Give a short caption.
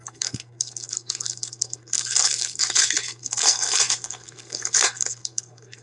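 Hand-torn foil wrapper of a hockey card pack being pulled open and crinkled, in irregular bursts of crackling.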